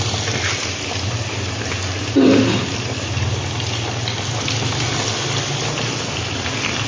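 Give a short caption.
Breadcrumb-coated chicken pieces frying in hot oil in a pan.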